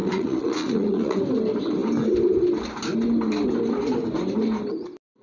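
Several domestic pigeons cooing together in a loft, a dense, overlapping low cooing that cuts off suddenly near the end.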